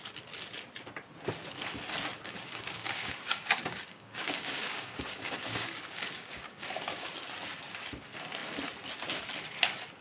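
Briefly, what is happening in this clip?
Packaging being handled: polystyrene foam packing pieces rubbing and knocking and plastic wrap crinkling as a boxed car armrest is unpacked.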